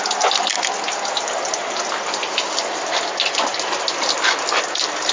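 Water running through an outboard motor's lower unit and dripping and splashing onto wet concrete: a soft steady hiss with many small irregular drips. Two sharper clicks come about half a second in and near the end. The engine is not running.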